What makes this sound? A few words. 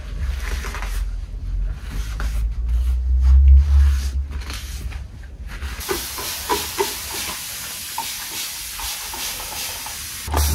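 spray bottle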